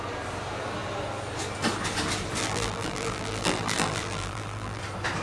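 Passenger elevator car running: a steady low hum with scattered rattles and clicks.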